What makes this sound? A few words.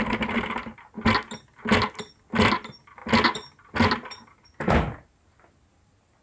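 pouring lentils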